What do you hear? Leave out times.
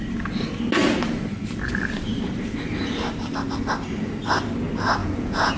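A cloth rubbing back and forth over a wooden dagger grip in quick rhythmic strokes, cleaning off surface dirt with saliva.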